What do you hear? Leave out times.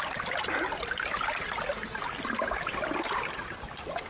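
Shallow stream water trickling and running.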